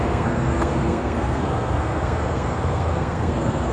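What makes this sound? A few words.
engine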